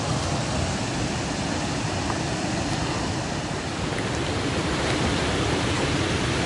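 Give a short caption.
Steady rush of a flowing river, open water running between snow and ice banks.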